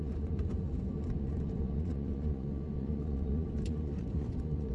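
Cabin noise of an Airbus A320neo with CFM LEAP-1A engines on final approach: a steady low rush of engine and airflow noise with a constant mid-pitched hum, heard from a window seat over the wing.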